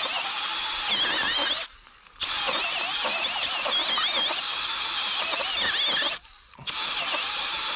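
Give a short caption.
Cordless drill turning a 3-inch cutter into a tree trunk, its motor whine wavering as the bit bites into the wood and throws out chips.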